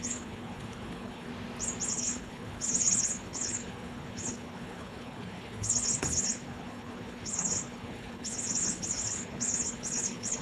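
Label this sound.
bird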